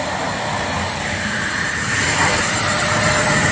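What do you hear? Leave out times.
Corded blue stick vacuum cleaner switched on.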